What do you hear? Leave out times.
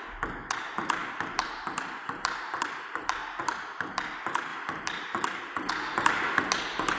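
Table tennis ball in a slow, steady forehand rally.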